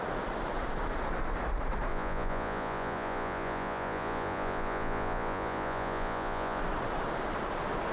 Boulevard Wattier, Merville-Franceville-Plage, France - Pandemic waves
Little waves on the beach, Merville-Franceville-Plage during Covid 19 pandemic, Zoom H6